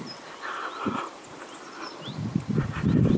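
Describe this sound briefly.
Red deer stag roaring in the rut.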